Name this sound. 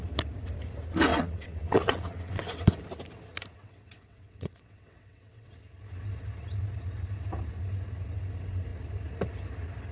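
rumble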